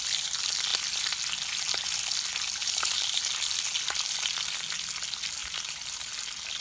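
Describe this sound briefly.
Bacon strips frying in a black wok-style pan on a propane camp stove: a dense sizzle full of small crackles and pops.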